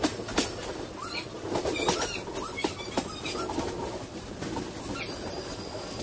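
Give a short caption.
Express train's coaches running on a curve, heard from an open coach door: a steady rumble of wheels on rail with irregular sharp clicks as the wheels cross rail joints and points.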